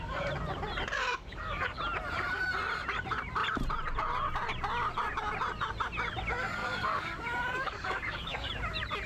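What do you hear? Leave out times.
A flock of chickens, roosters and hens, clucking and calling in many overlapping short calls, with a steady low rumble underneath.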